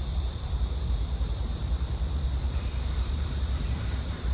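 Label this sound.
wind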